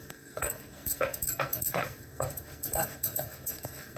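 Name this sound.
rolling pin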